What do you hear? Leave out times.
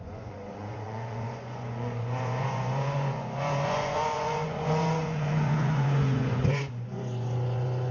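Rally car engine revving hard on a gravel hill climb.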